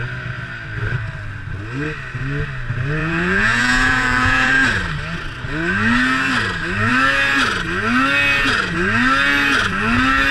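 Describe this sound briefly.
Turbocharged Polaris Pro RMK snowmobile's two-stroke engine, throttled up and down again and again as it is ridden through deep snow among tight trees.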